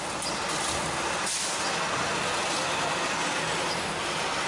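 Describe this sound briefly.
City street traffic noise: a steady rumble and hiss of passing vehicles.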